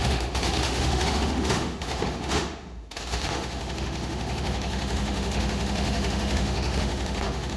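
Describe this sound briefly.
Carbureted 355 small-block Chevy V8 with open long-tube headers, idling.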